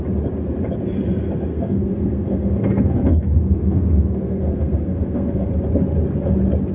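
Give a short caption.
Road and engine noise heard from inside a moving car's cabin: a steady low rumble.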